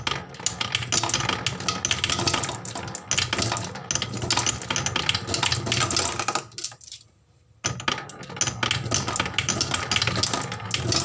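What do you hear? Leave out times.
Marbles rolling and clattering down wooden marble-run slopes, ticking rapidly against the wooden pegs over a low rolling rumble.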